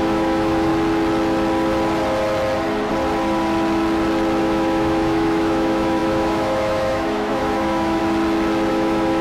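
Ice hockey arena goal horn blasting a long, loud, steady chord of several notes, some of them dropping in and out. It sounds over the roar of a cheering crowd and stops at the very end.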